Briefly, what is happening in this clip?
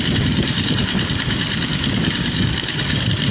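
Outboard motor idling steadily, a low rumble with a fast, even pulsing.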